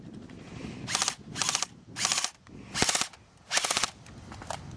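Airsoft rifle firing five short full-auto bursts of rapid mechanical clicks, then a couple of fainter single shots near the end.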